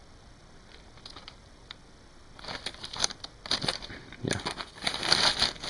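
Low room tone at first, then from about two and a half seconds in, crinkling and rustling of a laserdisc's sleeve and video cases being handled and moved on a shelf, with a few light knocks.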